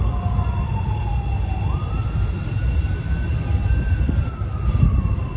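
A slow wailing siren, its pitch falling, rising sharply about two seconds in, then falling again, over the low rumble of a CTA Pink Line train approaching a grade crossing.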